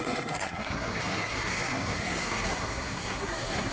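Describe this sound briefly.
Jet engines of a British Airways Airbus A319 on final approach, passing low overhead with its gear down: a steady jet noise with a faint high whine that sinks slightly in pitch as it goes by.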